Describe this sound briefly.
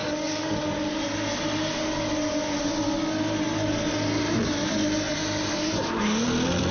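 Drift car engine held at high revs while the rear tyres spin and squeal through a smoky drift.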